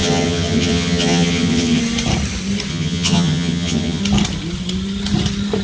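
The 30.5cc two-stroke petrol engine of a 1/5-scale RC car running at a steady, fairly high pitch, rising a little near the end, with scattered faint clicks.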